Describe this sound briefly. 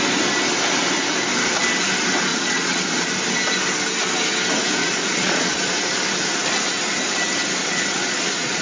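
Automatic sawmill line running, its horizontal circular saw blade slicing boards off cants.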